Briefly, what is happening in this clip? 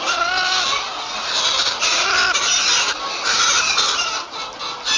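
A large flock of young chickens in a poultry shed, cheeping and clucking all together in a dense, unbroken chatter.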